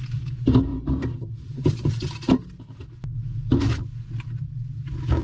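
Inside a moving camper van: a steady low engine and road drone, with irregular swishes and knocks from the cabin several times.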